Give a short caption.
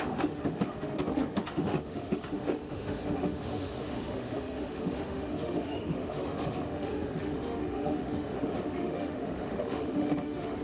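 Passenger train cars rolling over the track, heard from the rear of the train: a steady rumble and hum broken by frequent short clicks from the wheels.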